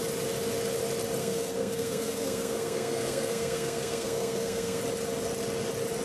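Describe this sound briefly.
Electric arc welding crackling and sizzling steadily, over the steady hum of a fume extractor's fan drawing the welding fume up through its arm.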